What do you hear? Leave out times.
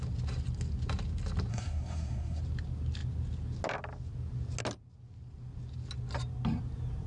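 Scattered metal clicks and clinks of a screwdriver and small screws as the housing of a Mercury 3.3 hp two-stroke outboard is taken apart, with a few sharper knocks, over a steady low hum.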